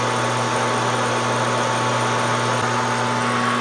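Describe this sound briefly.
Metal lathe running steadily while the cutting tool takes a turning pass along a metal bar.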